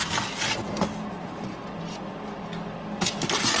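Light taps and scrapes of a hand moving a black plastic hide inside a plastic tub, with a few clicks near the start and a cluster near the end, over a low steady hum.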